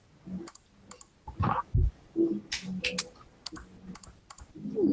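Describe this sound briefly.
A few faint, sharp computer clicks from a keyboard and mouse, several coming in pairs.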